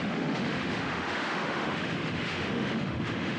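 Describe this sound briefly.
Mine tunnel caving in.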